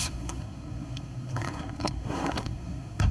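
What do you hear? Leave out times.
Plastic-wrapped paper towel packs rustling and bumping against the camera as it is pushed among them, with a few sharp knocks.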